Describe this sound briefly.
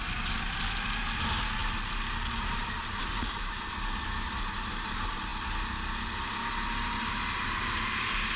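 Kart engine on track.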